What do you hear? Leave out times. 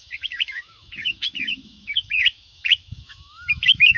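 Red-whiskered bulbul giving agitated 'ché' scolding calls.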